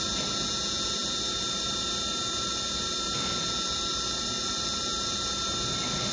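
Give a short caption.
Alloyd rotary blister sealer running: a steady, unchanging machine hum and hiss with a constant high whine.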